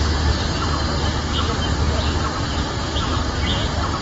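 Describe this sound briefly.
Outdoor ambience.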